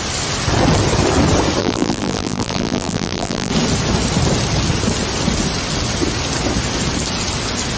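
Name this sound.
thunderstorm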